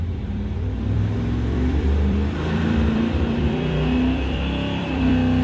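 V8 race engine running on an engine dynamometer, its pitch stepping up and down. It is heard through the dyno cell's window.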